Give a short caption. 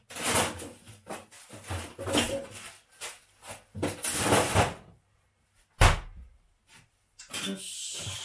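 Household handling sounds in a small kitchen: a run of short knocks and clatters.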